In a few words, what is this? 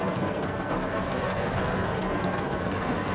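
vehicle engine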